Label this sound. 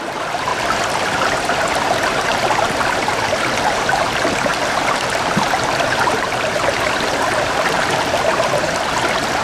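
stream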